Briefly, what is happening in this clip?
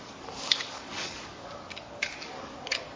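A thin metal blade scraping and clicking against a manual gearbox case: scattered short metallic clicks and scrapes.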